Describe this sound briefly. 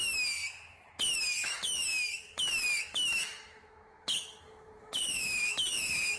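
Saturn Missile 25-shot firework battery firing.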